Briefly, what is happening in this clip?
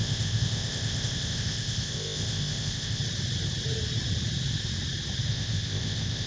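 Steady chorus of insects buzzing in several high-pitched bands, with a low rumble beneath.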